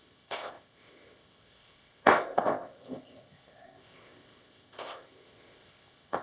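Small metal pipe fittings, black iron and brass, being handled and set down on a workbench: about four short knocks and clinks. The loudest comes about two seconds in, with a brief rattle after it.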